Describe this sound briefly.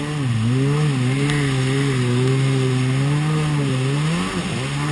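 Yamaha WaveBlaster 701 jet ski's two-stroke twin engine running under way, its pitch wavering with the throttle.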